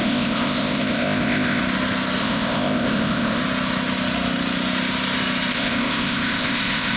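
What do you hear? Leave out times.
Small gasoline engine on a wheeled job-site machine running steadily at a constant speed, an even drone that does not change.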